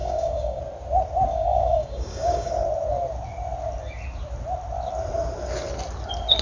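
Dove cooing in a run of low, wavering notes, with a few short high bird chirps near the end and a faint low rumble beneath.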